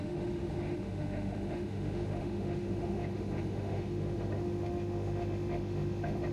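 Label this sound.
hum and water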